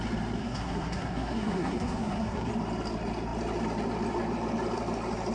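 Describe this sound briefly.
Indo Farm 1026 orchard tractor's diesel engine running steadily at a constant speed.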